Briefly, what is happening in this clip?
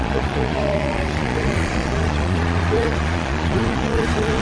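City road traffic: cars passing on a wide street.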